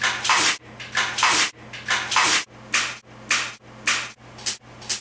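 Water from a hose sprayed in short, uneven hissing bursts about twice a second onto a person's face, over a faint steady low hum.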